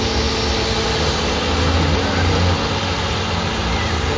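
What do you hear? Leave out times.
Steady hum of radio-controlled model boats' motors running across the pond, a few held tones over a low rumble.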